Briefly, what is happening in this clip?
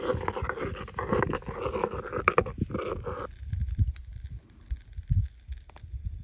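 Stone pestle grinding and stirring herbs and olive oil in a stone mortar.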